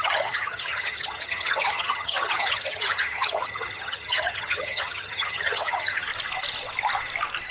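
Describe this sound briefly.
Flowing river water trickling and splashing, with a steady high, fast-pulsing trill of night insects over it.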